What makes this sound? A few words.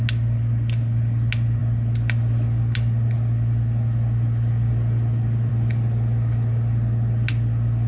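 flashlight switch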